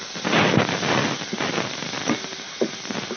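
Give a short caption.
Sliced onions frying in hot oil in a metal kadai.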